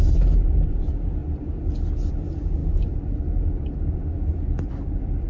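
Low, steady road and engine rumble inside the cabin of a moving car, loudest in the first half second.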